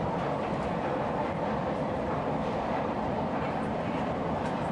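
Escalator running upward with a steady mechanical rumble, with a few faint light clicks near the end.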